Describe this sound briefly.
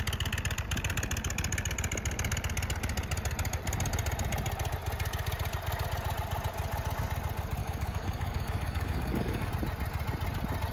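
Indian Chieftain Limited's Thunder Stroke 116 V-twin idling steadily.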